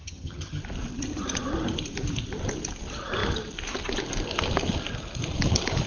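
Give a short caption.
Bicycle ridden over a sandy, gravelly forest track: tyres rumbling and crunching, with the bike rattling over bumps.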